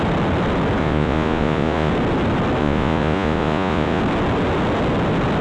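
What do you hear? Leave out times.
Loud, steady rush of airflow over a wing-mounted camera's microphone in flight, mixed with the electric motor and propeller of an E-flite Apprentice RC plane, with a few faint rising and falling tones.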